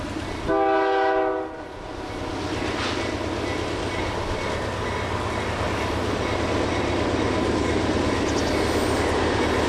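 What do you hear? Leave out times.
GE C44-9W freight locomotive sounding its Nathan K3L three-chime air horn as it approaches.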